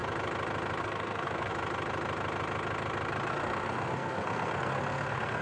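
Farm tractor's diesel engine idling steadily, with a fast, even beat of firing pulses.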